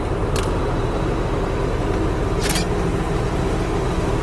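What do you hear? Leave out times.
Engine of a Chevy Impala running steadily, heard from inside the cabin as a low even rumble.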